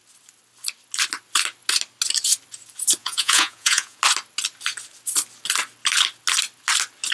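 A deck of tarot or oracle cards being shuffled by hand: a quick, irregular series of short papery slaps and swishes, about two or three a second, starting about half a second in.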